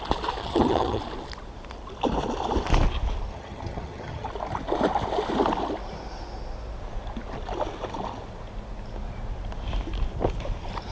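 A hooked steelhead thrashing and splashing at the surface during the fight, several irregular splashes, over a steady low rumble of moving water.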